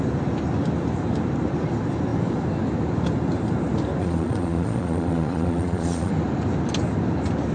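Steady cabin noise of an Airbus A320 airliner in flight: an even low roar of engines and airflow. A few faint clicks come near the end.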